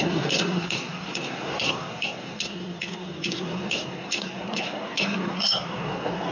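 A metal spoon beating raw eggs in a bowl, clinking against the bowl's side in a steady rhythm of about two and a half strikes a second, with a slosh of egg between strikes. The clinking stops about five and a half seconds in.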